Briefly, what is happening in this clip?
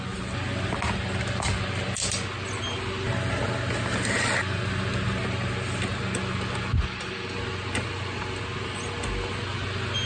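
Plastic housing of an Electrolux JetMaxx vacuum cleaner being prised apart and handled: irregular sharp clicks, snaps and knocks of plastic parts.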